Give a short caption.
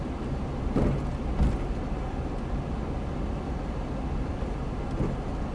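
Steady low running noise of a car driving slowly, heard from inside the cabin.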